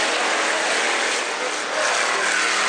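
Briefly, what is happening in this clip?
Several dirt-track stock cars racing around a dirt oval, their engines revving up and down in pitch through the turns and straights. Loud and continuous.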